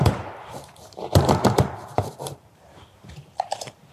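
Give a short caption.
Metal spoon clinking and tapping against a glass bowl and scooping biscuit crumbs.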